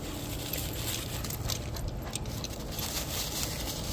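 Footsteps crunching through dry fallen oak leaves in a quick, irregular patter of faint crackles, over a steady low rumble.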